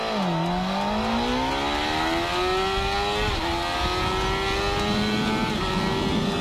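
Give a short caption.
Honda CBR1000RR inline-four engine at full throttle, heard from on board.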